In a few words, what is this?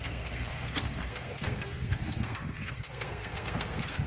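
wrench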